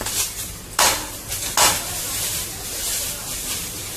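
Two sharp knocks, about a second in and again just under a second later, over a steady background hiss.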